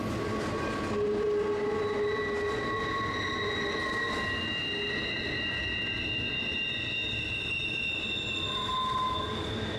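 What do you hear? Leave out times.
Double-stack intermodal container cars rolling past, their steel wheels squealing in long, shifting high tones over the steady rumble and clatter of wheels on rail as the train takes a curve.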